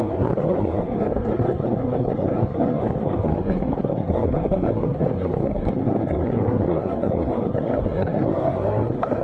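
Steady wind rush buffeting the microphone of a Kawasaki Versys motorcycle at highway speed, with the bike's road and engine noise beneath it.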